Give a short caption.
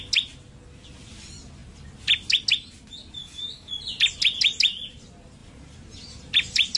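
Bar-winged prinia (ciblek) singing its rapid drilling trill.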